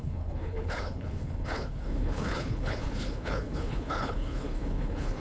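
A person breathing hard in quick, rasping breaths, about one and a half a second, over a steady low hum.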